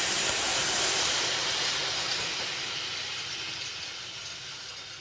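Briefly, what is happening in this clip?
Argo Wilis passenger train's coaches running past on the rails.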